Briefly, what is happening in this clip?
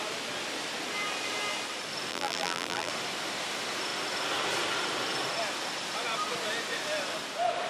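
Steady outdoor background noise, a continuous even wash with faint, indistinct voices of people in it; no engine sound stands out.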